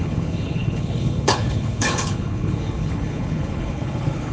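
Steady low hum with handling noise on top: a sharp click about one and a half seconds in, then a short clattering rattle, as a formed door-frame cover strip is handled against the frame.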